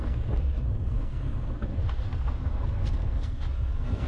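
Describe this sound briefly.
Wind buffeting the microphone in a steady low rumble, with scattered short clicks and knocks, as from a camera riding along on a mountain bike over rough trail.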